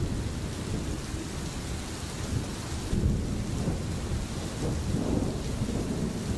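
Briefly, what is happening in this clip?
Steady rain with distant rolling thunder: low rumbles swell and fade several times over the constant rain.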